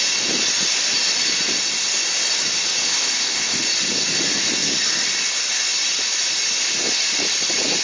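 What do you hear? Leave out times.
Freight train rolling by, a steady rush of steel wheels on rail with faint high, steady squeal tones over it.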